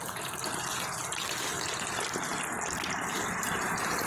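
Steady flowing, splashing water from the backyard pond's filter waterfall and streams, with one small click about one and a half seconds in.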